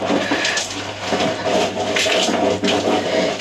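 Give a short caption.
Soapy skin being rubbed and scrubbed by hand in short, irregular strokes.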